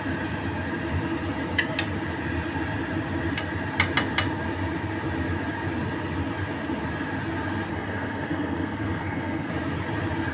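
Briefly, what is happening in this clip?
Chicken and jackfruit simmering in sauce in a stainless steel wok over a steady hum.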